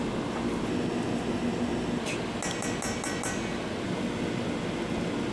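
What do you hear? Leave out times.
Stainless-steel bowl and utensils clinking against metal as sauce is scraped from a mixing bowl into a steel funnel.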